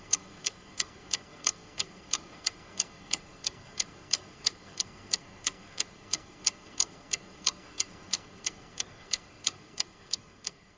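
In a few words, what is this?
clock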